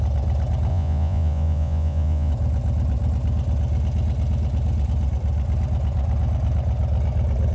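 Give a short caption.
Harley-Davidson Dyna FXDB's 103 cubic inch V-twin idling steadily through a Bassani exhaust.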